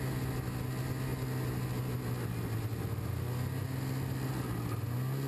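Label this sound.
snowmobile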